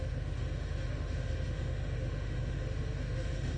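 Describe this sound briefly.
Stationary edge belt sander running steadily with a low hum, with faint scratching now and then as small wooden tiles are held against the moving belt.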